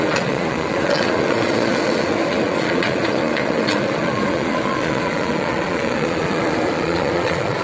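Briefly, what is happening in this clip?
JCB 3DX backhoe loader's diesel engine running steadily under work.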